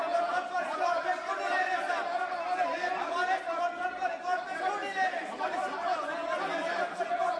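Many members of the house talking and calling out at once, a steady din of overlapping voices in a large chamber with no single speaker standing out.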